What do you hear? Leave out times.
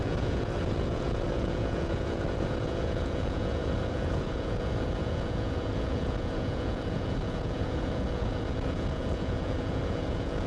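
Yamaha YBR motorcycle's single-cylinder engine running on the move, with heavy wind noise on the camera.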